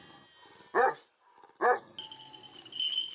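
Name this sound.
dog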